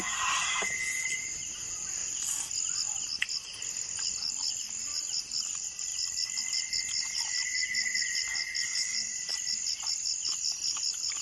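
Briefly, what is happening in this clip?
Night chorus of crickets and other insects: a steady, high, fast-pulsed trill over a constant high hiss.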